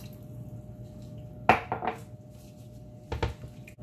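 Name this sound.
pouring water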